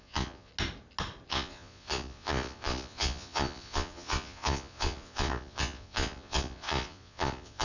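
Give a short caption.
Carving hatchet chopping into a green walnut ladle blank braced on a wooden chopping stump.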